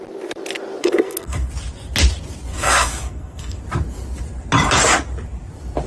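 Metal sand-casting flask being closed, the cope half set down onto the drag on a workbench: scattered knocks and clanks of metal on metal, the sharpest a little past two seconds in, another near three seconds and a pair close together near five seconds.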